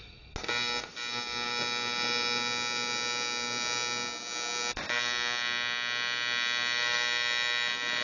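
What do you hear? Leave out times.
Work on a cast aluminium oil pan.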